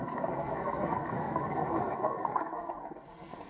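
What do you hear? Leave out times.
Scuba diver's regulator breathing underwater.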